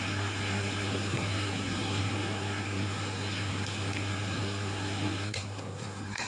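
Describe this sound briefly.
Saucepan of water heating on an electric glass-top hob: a steady low hum with a faint hiss, and a few light knocks and splashes as sweet potato pieces go into the water and a wooden spoon stirs them.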